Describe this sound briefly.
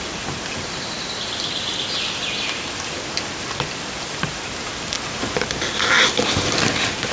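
Wild boar piglets slurping and splashing at a muddy puddle.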